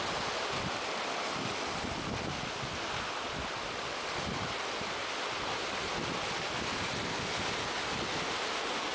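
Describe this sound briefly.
Ocean surf washing in over a rocky, boulder-strewn shore: a steady rush of breaking waves. Wind buffets the microphone in irregular low gusts throughout.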